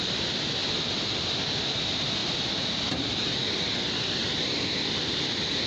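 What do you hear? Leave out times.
Waterfall rushing down over rocks.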